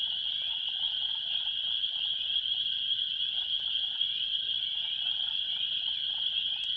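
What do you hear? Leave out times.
Spring chorus of swamp frogs just out of hibernation: a dense, steady mass of high-pitched calling with a weaker, lower layer of calls beneath it.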